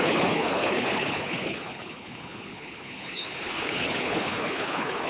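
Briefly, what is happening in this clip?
Sea waves washing.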